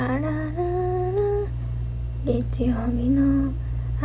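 A young woman humming a tune softly to herself, held notes that step and glide up and down, in two phrases with a short break in the middle.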